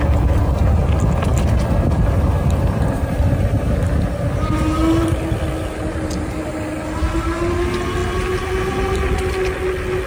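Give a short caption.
E-bike electric motor whining at a steady pitch that drifts up and down with riding speed, under heavy wind buffeting on the microphone.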